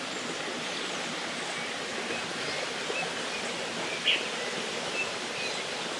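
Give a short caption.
Steady rush of a small waterfall, with birds chirping now and then.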